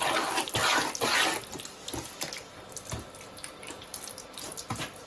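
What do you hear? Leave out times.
Wooden spoon stirring mashed raspberries in a plastic tub: wet squelching and scraping, with a few sharp knocks of the spoon against the tub.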